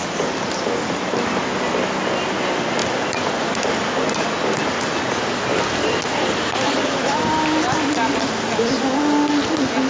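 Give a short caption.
A beach volleyball being struck by hands and forearms during a rally.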